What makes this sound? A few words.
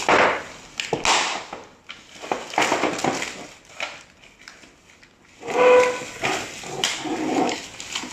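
packaging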